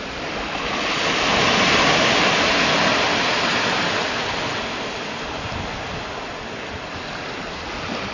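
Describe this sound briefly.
Ocean surf washing onto a beach in a steady rush.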